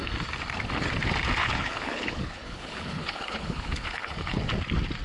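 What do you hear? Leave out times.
Wind buffeting the camera microphone over the noise of a mountain bike's knobbly tyres rolling and crunching across a loose slate and gravel trail at speed. The rumble swells and dips unevenly with the terrain.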